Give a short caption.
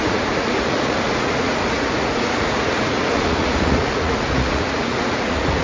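Heavy rain falling steadily: an even, unbroken hiss.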